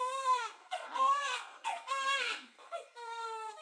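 Newborn baby crying: high-pitched wails, each under a second long, with short breaths between them.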